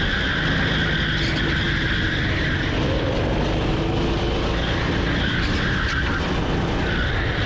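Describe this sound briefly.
Honda GX390 single-cylinder four-stroke engine of a Sodi SR4 rental kart running hard at racing speed, its revs rising and falling lap through corners and straights. The tyres squeal several times in the corners.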